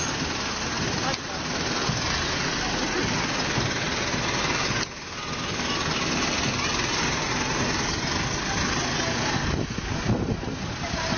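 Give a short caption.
Isuzu fire pumper truck driving slowly past at close range, its engine running, heard over a dense, loud mix of street noise.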